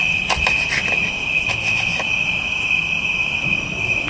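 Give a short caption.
Crickets chirring in one steady, high-pitched drone, with a few scattered light clicks of forks against plates.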